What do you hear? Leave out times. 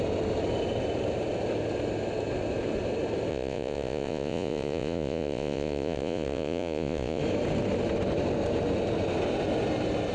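Quad bike (ATV) engine running steadily under way, with road and wind noise on the onboard microphone.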